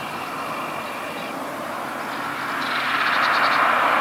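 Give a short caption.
A road vehicle approaching.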